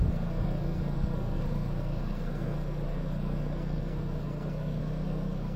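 TAFE 45 DI 4WD tractor's diesel engine running steadily as it pulls a loaded trailer away up a stone-paved hill track, easing off a little in the first couple of seconds and then holding level.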